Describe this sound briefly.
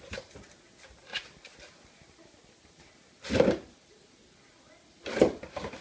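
A cat scrabbling about inside an empty cardboard drinks carton: scattered light taps and scratches on the cardboard.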